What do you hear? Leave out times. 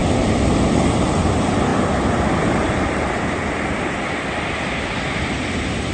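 Ocean surf breaking on a sandy beach.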